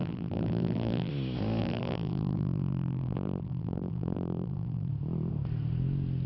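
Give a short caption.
Dirt bike engines revving, their pitch climbing and dropping over and over, over a steady low drone.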